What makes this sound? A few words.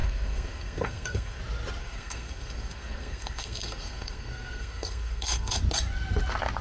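dishes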